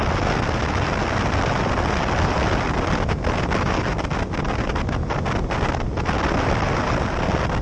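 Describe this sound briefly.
Wind buffeting the microphone of a rider on a Kawasaki Ninja 300 moving at road speed, a loud steady rush that covers the motorcycle's parallel-twin engine running beneath it.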